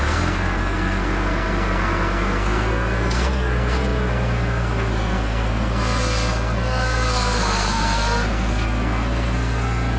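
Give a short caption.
Gehl 6625 skid steer engine running steadily, with a whine that rises and falls in pitch over it and a few short hissing bursts. The owner suspects the whine comes from the hydraulic pump.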